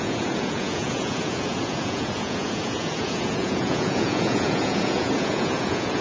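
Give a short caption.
Swollen, muddy floodwater rushing and churning through a river floodgate: a steady, loud rush of turbulent water that swells and eases slightly in level. The river is in flood, its current too swift for fishing.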